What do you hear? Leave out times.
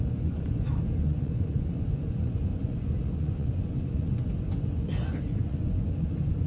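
Steady low rumble of engine and airflow noise inside an Airbus A380-800 passenger cabin, heard from the upper deck, with a few faint, brief clicks.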